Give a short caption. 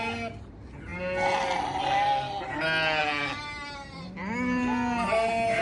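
Sheep and goats in a pen bleating: several long, wavering calls, some overlapping, one after another.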